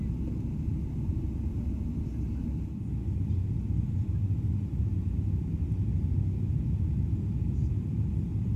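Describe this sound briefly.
Boeing 777-300ER cabin noise.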